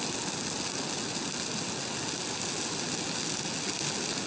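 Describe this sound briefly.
A Christmas tree burning in a fire pit.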